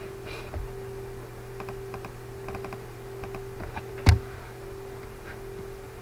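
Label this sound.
keyboard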